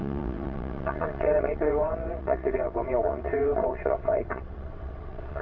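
Air traffic control radio transmissions, thin and cut off in the highs as through a radio speaker: one call from about a second in, a pause, then another starting near the end. A steady low rumble runs underneath.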